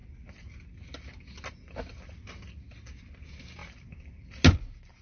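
Chewing a big mouthful of burger, with small crinkles and clicks from the paper wrapper, and one sharp knock near the end.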